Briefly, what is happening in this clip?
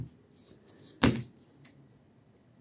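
Scattered clicks and knocks from hands handling a small hollow plastic pumpkin pot while threading ribbon through its rim holes on a plastic mat.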